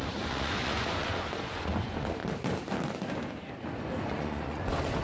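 Fireworks display at full barrage: a dense, continuous crackle of bursting shells with sharp booms breaking through, the loudest a little past one and a half seconds in and again near the end.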